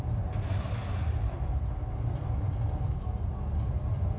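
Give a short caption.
Deep, steady rumble.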